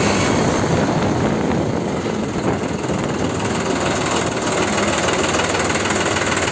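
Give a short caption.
New Holland 3630 Super Plus tractor's three-cylinder diesel engine running steadily at road speed, heard from the driver's seat.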